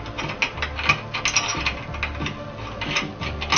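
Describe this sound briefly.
Irregular metallic clicks and clinks from a bull bar and its mounting bracket and bolts being shifted and lined up by hand at the tow-hook mount.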